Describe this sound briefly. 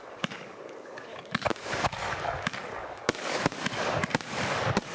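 Fireworks display: a dense, continuous barrage of aerial shell launches and bursts, many sharp bangs in quick succession over steady crackling.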